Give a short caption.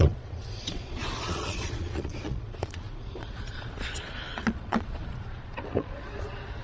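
Handling noises in an SUV's boot.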